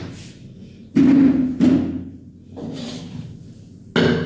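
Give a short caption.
Several thuds and knocks on a marble bathroom counter during cleaning.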